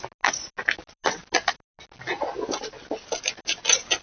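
Gray squirrel eating seed mix up against the microphone: a run of small crunching clicks. Two sharper cracks come in the first second and a half, then after a brief pause a denser patter of clicks.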